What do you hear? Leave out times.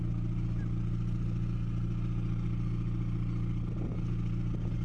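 Cruise boat's engine running with a steady low drone, with a steady hiss of wind and water on top.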